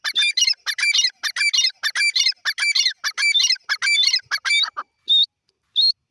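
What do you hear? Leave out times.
Grey francolin calling.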